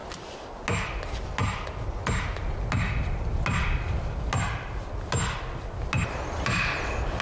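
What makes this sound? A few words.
axe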